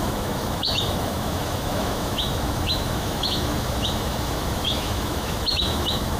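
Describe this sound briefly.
A few Silver Laced Wyandotte chicks, a few days old, peeping: many short, high peeps at an irregular pace.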